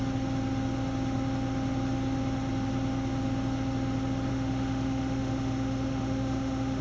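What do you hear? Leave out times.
A farm vehicle engine running steadily at a constant speed: an even, unchanging hum with no revving.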